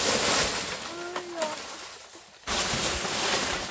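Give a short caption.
Fresh fan-palm fronds rustling and scraping as they are handled and laid onto a bamboo roof frame for thatch.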